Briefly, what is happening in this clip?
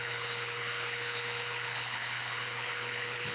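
Bandsaw-mill blade sharpener (Norwood Standard Sharpener) running with a steady, faint whine whose pitch creeps slightly higher, with a low hum beneath, while it grinds the backs and gullets of the blade's teeth.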